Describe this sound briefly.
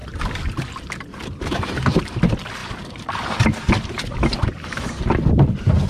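Water slapping and sloshing around small wooden outrigger boats lying side by side, with irregular knocks and bumps of wood and gear as people move between the boats.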